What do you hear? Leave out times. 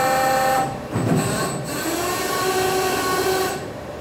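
Boy injection molding machine cycling to mold a part: its hydraulic drive whines in two stretches.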